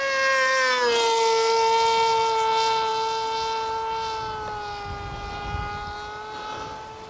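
Electric motor and propeller of an AR Wing Pro flying wing in flight, a steady high whine. It grows loudest about half a second in as its pitch dips a little, then fades away.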